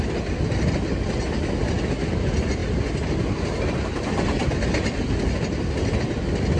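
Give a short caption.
Covered hopper cars of a potash freight train passing at about 60 mph: a steady rumble and clatter of steel wheels on rail.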